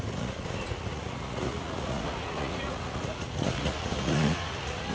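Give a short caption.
Enduro dirt bike engines revving up and down repeatedly as riders climb over rocks, mixed with spectators' voices and shouts.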